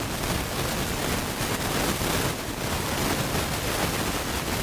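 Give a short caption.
Steady rush of wind over the microphone of a moving motorcycle, mixed with road noise, with no distinct engine note standing out.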